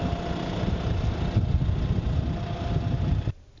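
A Fendt Vario tractor's diesel engine running steadily, with a low rumble and a faint held tone, until it cuts off suddenly about three and a half seconds in.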